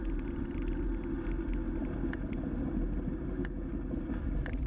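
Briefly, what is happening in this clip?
Wind buffeting the microphone of a camera moving fast along a road, a steady low rumbling rush.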